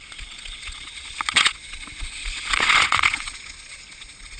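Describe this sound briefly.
Water from splash-pad sprayers splashing onto a GoPro, with sharp knocks against the camera and surges of spray.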